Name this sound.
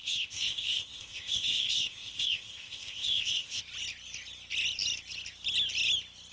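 songbird flock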